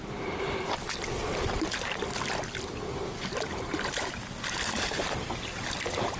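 Hooked tench splashing at the surface as it is drawn in and scooped into a landing net: irregular sloshes and splashes of water, the loudest about four and a half seconds in.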